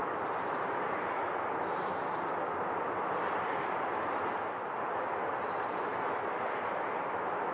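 Steady, even rush of distant road traffic, with no single vehicle standing out.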